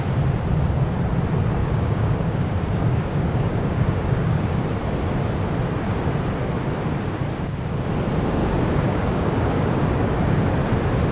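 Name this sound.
ocean waves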